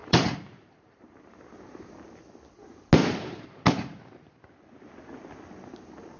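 18-shot consumer firework cake firing, its aerial shells bursting overhead in four sharp bangs that each trail off briefly: one near the start, two close together about three and four seconds in, and one near the end.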